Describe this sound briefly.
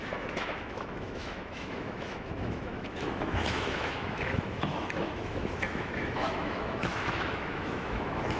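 Ice hockey play: skate blades scraping the ice, with sharp clacks of sticks and puck and players' voices calling out.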